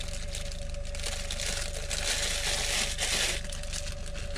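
Plastic bread bag crinkling and rustling as bread rolls are handled and pulled out of it, loudest about two to three and a half seconds in. A steady hum runs underneath.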